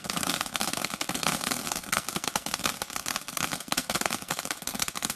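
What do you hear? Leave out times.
Ground firework fountain spraying sparks, with a dense, rapid, steady crackle.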